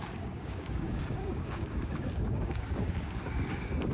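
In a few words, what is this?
wind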